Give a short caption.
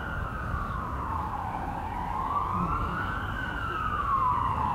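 An emergency vehicle's siren in a slow wail.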